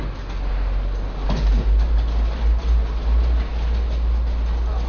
Gare dAngers Saint-Laud, Angers, France - (601) Railway platform announcement
Binaural recording of a railway platform announcement; SNCF train to Nantes.
recorded with Soundman OKM + Sony D100
sound posted by Katarzyna Trzeciak